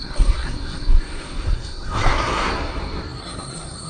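Footsteps crunching on a gravel path, with a louder rustling scuff about two seconds in, over a steady high-pitched insect trill. A few faint high bird whistles come near the end.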